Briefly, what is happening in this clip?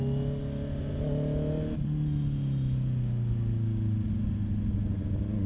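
Honda CBR650R's inline-four engine through an aftermarket IXIL full-system exhaust, heard from the rider's seat while under way. The pitch climbs as the bike accelerates and drops as the throttle closes, several times over.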